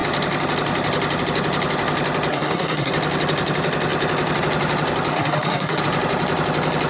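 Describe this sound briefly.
Small, inexpensive domestic sewing machine stitching fast and steadily in free-motion zigzag, threaded with a heavy 12-weight and a 30-weight thread together.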